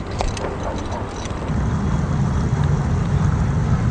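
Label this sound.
squeak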